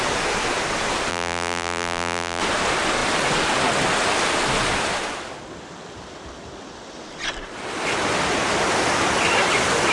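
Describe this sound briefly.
Ocean surf washing against shoreline rocks.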